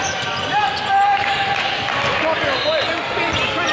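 Basketball game sound in a large gym: a basketball bouncing on the hardwood court amid overlapping voices and shouts from players and spectators.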